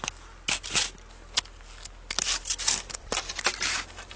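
Cross-country ski boots clicking into their bindings and skis scraping and crunching on packed snow: a string of irregular sharp clicks and crackles, busiest in the second half.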